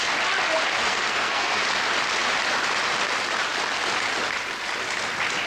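Audience applauding: dense, even clapping from a large crowd that eases off slightly near the end.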